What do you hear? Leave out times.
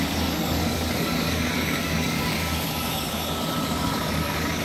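Class 158 diesel multiple unit's engines running under power as the train draws near and passes close by.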